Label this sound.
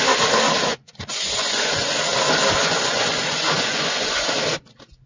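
spray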